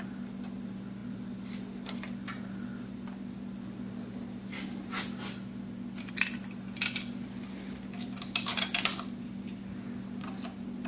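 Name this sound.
hand tools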